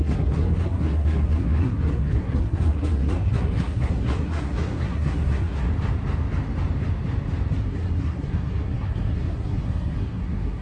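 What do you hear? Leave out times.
Intermodal freight train's container and trailer cars rolling past.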